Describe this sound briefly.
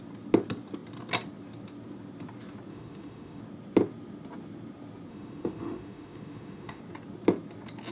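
Scattered light clicks and taps of rubber bands being stretched over and snapped onto the pegs of a clear plastic rubber-band loom, with fingers and nails knocking the plastic.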